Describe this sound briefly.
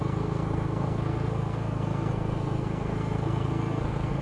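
Trailmaster Hurricane 200X mini bike's single-cylinder four-stroke engine running steadily, its pitch holding level.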